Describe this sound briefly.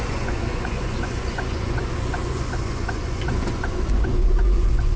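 Low engine and road rumble inside a car's cabin.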